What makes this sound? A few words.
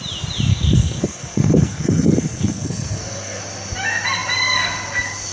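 rooster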